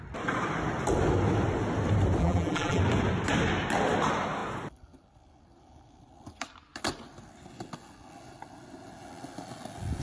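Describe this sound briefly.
Skateboard wheels rolling on concrete, with sharp clacks of the board popping and landing, in several short takes whose background changes abruptly.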